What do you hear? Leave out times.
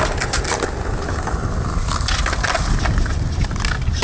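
Kick scooter rolling on a concrete skatepark surface: a low rumble from its small wheels with scattered clicks and clatters.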